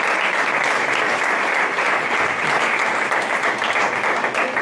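A roomful of people applauding, a dense, steady clapping with no pauses.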